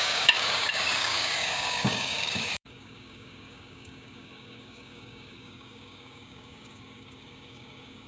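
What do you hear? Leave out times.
Corded circular saw cutting through a wooden board, its motor pitch falling as the blade works through the cut.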